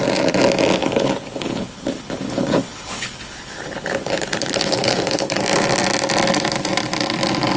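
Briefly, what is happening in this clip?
Long fingernails scratching rapidly across a flat mat in a dense, rasping stream.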